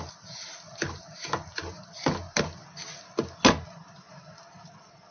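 Wooden spatula tapping and scraping against a pan while stirring semolina roasting in ghee. There is an irregular run of taps for about four seconds, and then they stop.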